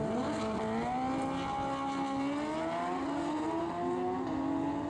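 Drag-racing motorcycles launching and accelerating down the strip, the engines revving up in pitch with drops back at each gear shift.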